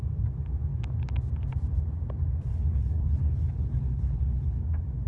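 Steady low rumble of road and engine noise inside a moving Toyota car's cabin.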